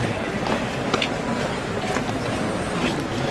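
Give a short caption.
A large crowd talking at once, a steady mass of voices, with the shuffling footsteps of the bearers carrying a processional float slowly forward.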